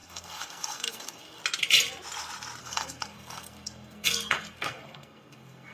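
Crisp fried aloo nimki strips dropped into a stainless steel bowl, clattering against the metal in two short clusters of sharp clicks, about two seconds in and again past four seconds.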